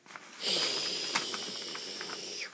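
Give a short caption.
A person's voice makes two long, breathy hissing noises as a dinosaur's sound.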